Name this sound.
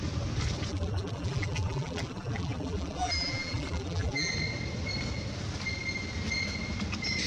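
outdoor ambience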